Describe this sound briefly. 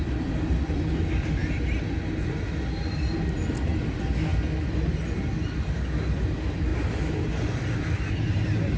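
Freight cars of a long, slow-moving freight train rolling past: a steady low rumble of steel wheels on jointed rail and car bodies, with no let-up.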